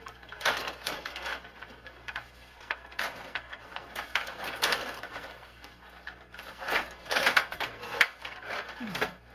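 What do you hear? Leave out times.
Stiga table hockey game in play: the metal control rods and plastic players clacking and rattling in quick runs of knocks, in several bursts with quieter gaps between.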